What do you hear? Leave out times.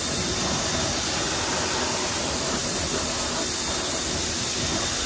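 Pressure washer jet spraying steadily onto an alloy wheel, a continuous hiss of water, rinsing off acid wheel cleaner and loosened brake dust.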